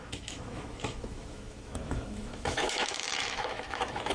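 Hard plastic LEGO Technic parts clicking and rattling as they are handled and fitted together, with a short scraping rustle about three seconds in.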